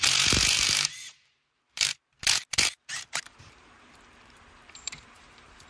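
Cordless impact wrench running in two short bursts, loosening the main bearing cap bolts on a BMC A-Series 1275 engine block. It is followed by a handful of sharp metal clicks and knocks.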